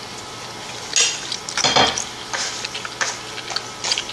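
A utensil scraping and clicking in a bowl of rehydrated rice and chicken: a few short scrapes and clicks, the loudest about one and two seconds in, then fainter ticks.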